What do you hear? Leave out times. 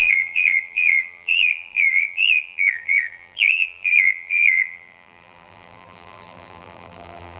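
Rufous-bellied thrush (sabiá-laranjeira) singing.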